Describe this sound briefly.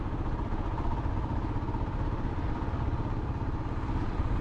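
Motorcycle engine running steadily while the bike is ridden.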